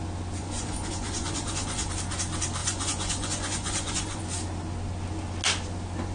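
Dried onion flakes shaken from a spice container into a bowl of chicken wings: a quick, faint run of light rattling ticks lasting about four seconds. It is followed by a single sharp click and then a dull knock, as of the container being closed and set down.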